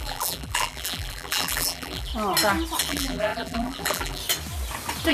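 A spoon and china bowls clink and knock as the food is dished out. From about halfway in, a wavering pitched call rises over them and grows louder near the end.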